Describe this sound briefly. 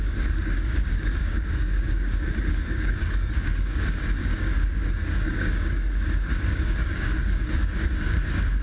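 ATV engine running steadily at speed.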